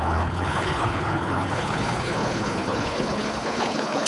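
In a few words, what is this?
RC truck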